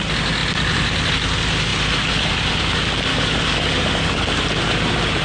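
Steady hiss of water from a firefighting hose jet spraying onto a burning farmhouse and pattering down like rain, over a low steady hum. A few crackles from the fire come near the start.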